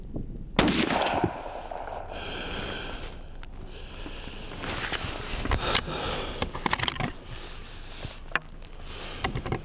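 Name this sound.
rifle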